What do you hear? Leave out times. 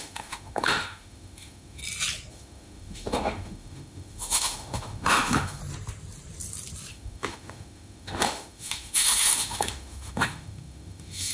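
Hard plastic containers handled over a glass dish: irregular clatters, scrapes and crinkly rustles in separate bursts.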